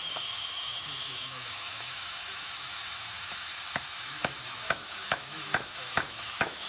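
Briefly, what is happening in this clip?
Hammer striking a steel chisel that cuts grooves into a wooden chopping board.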